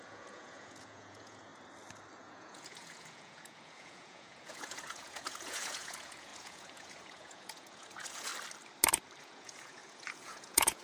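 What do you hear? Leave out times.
River water rushing steadily over a stony bed.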